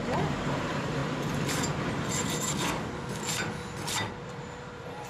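Wire brush scrubbing slag off a fresh 6013 stick-weld bead on steel: a steady rasping, broken by several short sharp knocks, the loudest near the end.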